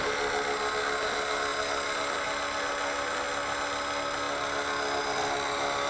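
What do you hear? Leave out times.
Radio-controlled JetRanger model helicopter in low hover and slow flight: the steady whine of its motor and drivetrain over the noise of the spinning rotor. The pitch slides gently up and down as it manoeuvres, and the sound grows louder late on as it comes closest.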